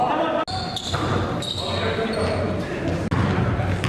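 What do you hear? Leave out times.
Basketball game in an echoing gym: the ball bouncing on the court, with players' voices calling out throughout.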